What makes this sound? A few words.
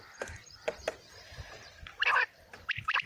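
quail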